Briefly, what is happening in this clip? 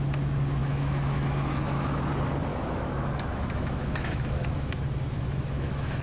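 Outdoor traffic noise over a steady low hum.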